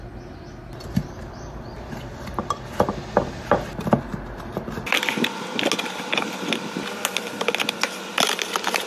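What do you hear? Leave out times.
Knife work on watermelon with a few scattered knocks.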